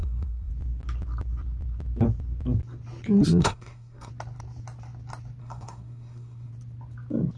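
Light clicks and scrapes of small metal parts and an adjustable wrench as the knobs are pulled off a Telecaster's control plate and the potentiometer nuts are loosened. A low steady hum runs underneath and changes about two and a half seconds in.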